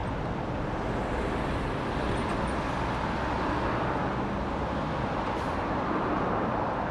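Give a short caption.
Road traffic.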